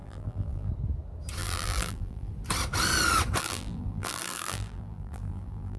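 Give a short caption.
A series of short rasping zips as cable ties are pulled tight, fixing the remote coax switch box and its cables to a wooden fence post.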